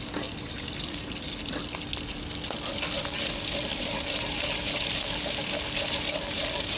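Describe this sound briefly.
Stir-frying in a wok on a fan-blown gas burner.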